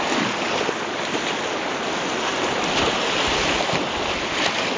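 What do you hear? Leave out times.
Whitewater rushing through a shallow, rocky river rapid: a steady, unbroken rush of water.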